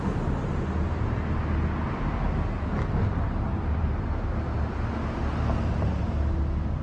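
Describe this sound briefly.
City street traffic.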